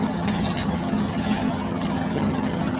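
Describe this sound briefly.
Freight train rolling past: a steady rumble of the wagons on the rails with a constant hum.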